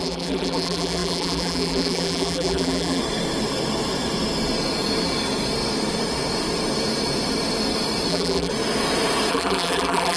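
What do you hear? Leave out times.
Hand-held gas torch burning with a steady hissing rush, heating a fluxed steel bushing and ring joint for silver soldering.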